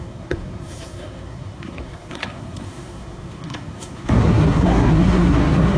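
A few faint clicks of wire terminals being pushed onto the drive's circuit board. About four seconds in, a steady low hum with hiss comes in abruptly and holds, much louder than the clicks.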